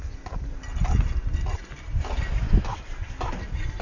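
Hooves of a large Simmental bull clopping on a concrete road as it walks carrying a rider, an uneven few knocks a second.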